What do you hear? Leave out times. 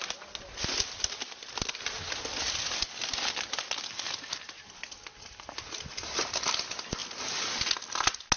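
Dry brambles, dead weeds and twigs crackling and rustling as someone pushes through thick brush on foot.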